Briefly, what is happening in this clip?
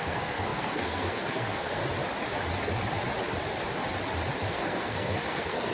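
Steady outdoor rushing noise with no distinct events, even across high and low pitches.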